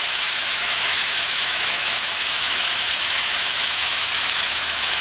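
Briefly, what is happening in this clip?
Pan-fried tofu cubes, enoki mushrooms and a soy-chili sauce sizzling steadily in hot oil as they are stirred with wooden spatulas; the seasoning is boiling down around the tofu.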